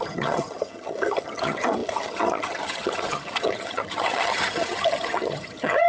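A hooked fish splashing at the surface as it is brought into a landing net beside a small boat, with water sloshing and scattered knocks. Near the end a loud, high-pitched call breaks in, its pitch rising and falling several times.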